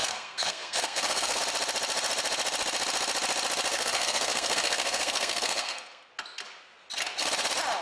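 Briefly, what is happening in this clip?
Impact wrench hammering on a front suspension bolt: a few short bursts.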